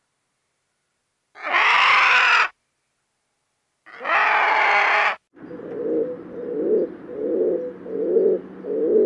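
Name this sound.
pigeon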